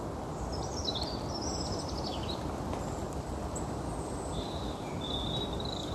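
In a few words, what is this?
songbird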